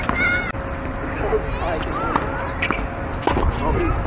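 Tennis ball struck by a racket during a rally: one sharp, loud hit about three and a half seconds in, with fainter knocks before it.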